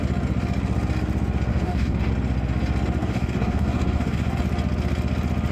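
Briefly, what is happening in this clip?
Ursus C-330M tractor's two-cylinder diesel engine running steadily under load, pulling a cultivator through the soil, heard from the driver's seat.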